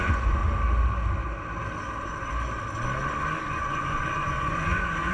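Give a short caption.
1989 Arctic Cat Jag 440 snowmobile's fan-cooled two-stroke engine running while riding.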